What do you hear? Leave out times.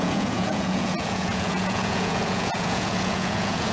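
Several derby cars' engines running at once, a steady, loud mix of engine noise with some wavering pitch, broken by a few brief knocks.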